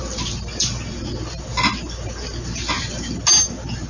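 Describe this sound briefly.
Metal fork clinking and scraping against glass bowls and a plate.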